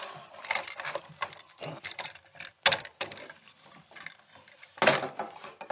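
Rummaging in a leather suitcase as a wooden coat stand is pulled up out of it: scattered knocks and clatters of wood and packed items, with two louder knocks about two and a half and five seconds in.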